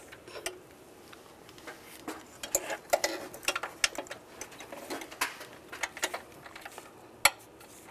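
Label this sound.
torque wrench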